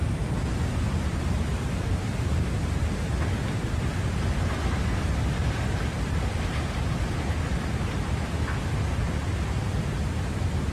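A muddy flash flood torrent rushing down a mountain river channel: a loud, steady rush of water with a deep rumble underneath.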